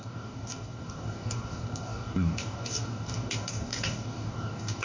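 Scattered sharp clicks and crackles of a crab leg shell being cracked and picked apart by hand, close to the microphone, with a louder crack near the end.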